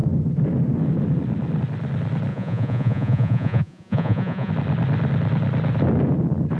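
Rapid machine-gun fire in two long runs, broken by a short pause about halfway through.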